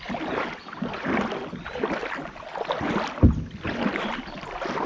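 River water sloshing and splashing close by in uneven surges, with one dull thump about three and a half seconds in.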